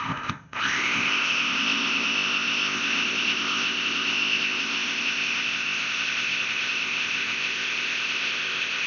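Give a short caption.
Food processor motor shredding a potato through its shredding disc, running steadily with a constant whine.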